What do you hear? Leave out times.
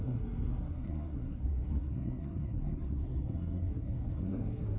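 Car's engine and tyre noise heard from inside the cabin as it drives a winding road.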